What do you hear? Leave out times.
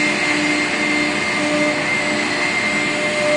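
Four-spindle CNC wood router with air-cooled spindles whining steadily at high speed while it cuts grooves in an MDF cabinet-door panel, over a steady rushing hiss.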